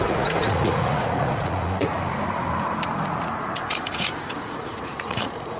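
Keys jangling and clicking at a front-door lock while the door is being unlocked: a few scattered light clicks, with a cluster near the middle and another near the end. A low steady hum lies underneath and fades away.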